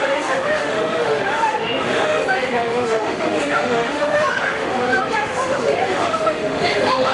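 Several people talking at once, their voices overlapping in a crosstalk argument, with no single speaker standing out.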